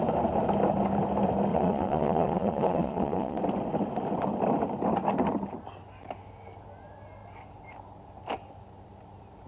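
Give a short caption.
Neuton CE6.2 36-volt battery-powered lawn mower running, its motor and blade making a steady hum.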